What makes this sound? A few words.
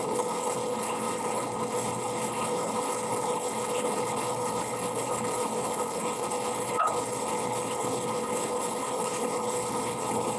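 hum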